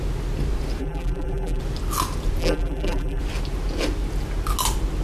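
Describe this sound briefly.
A person eating fried chicken wings: chewing with scattered crisp crunches.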